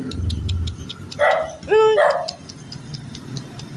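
Small dog barking, two short barks about one and a half and two and a half seconds in, with a brief high-pitched cry between them.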